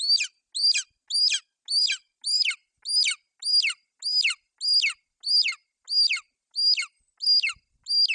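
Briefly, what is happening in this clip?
Golden eagle calling close to the microphone.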